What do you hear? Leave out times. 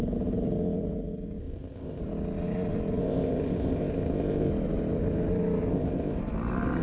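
Dirt bike engine revving under riding, its pitch repeatedly climbing and dropping as the throttle is opened and the gears change.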